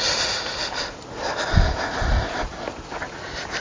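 Close, soft breathy rustling noise for about a second, then two dull low thumps about two seconds in, half a second apart, like handling bumps near the microphone.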